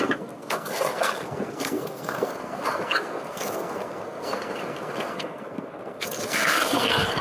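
Skateboard wheels rolling on rough asphalt: a steady gritty rumble with a few sharp clacks, getting louder and busier near the end.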